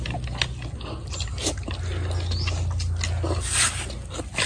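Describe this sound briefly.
Several people slurping and chewing Maggi instant noodles eaten with chopsticks: a run of short, irregular slurps and mouth smacks.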